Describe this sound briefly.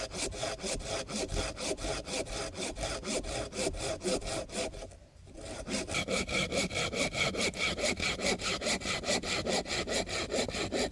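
Hand saw cutting through wood in fast, even back-and-forth strokes, in three long runs with short pauses between them.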